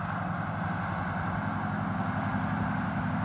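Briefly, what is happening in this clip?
Full-size pickup truck engine running steadily as the truck drives through deep flood water, with water rushing and splashing around its wheels and bow wave.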